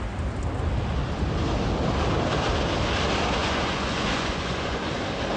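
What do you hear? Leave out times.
ZIPAIR Boeing 787 jet airliner on its landing rollout.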